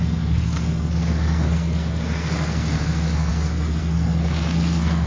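A boat's motor running with a steady low hum, under wind noise on the microphone and the rush of water.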